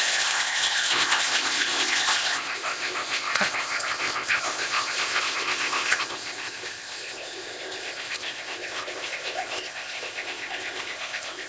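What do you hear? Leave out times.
A litter of young American Staffordshire terrier puppies squeaking and whimpering as they nurse, with the mother dog panting.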